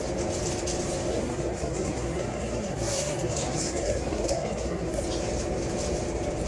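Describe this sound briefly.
Cabin noise of a high-speed passenger train running at speed: a steady low rumble with a faint hum in it, and scattered light ticks and rattles.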